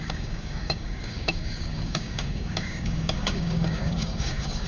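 A large knife chopping through a pomfret on a wooden log block: about six sharp knocks, roughly one every half second, over a steady background hum.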